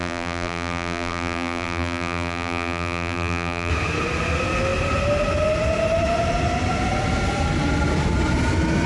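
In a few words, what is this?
subway train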